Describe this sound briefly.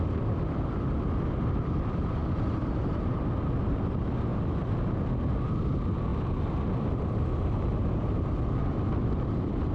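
Royal Enfield motorcycle cruising steadily at road speed, heard from the bike with heavy wind rush on the microphone and a faint steady whine over it.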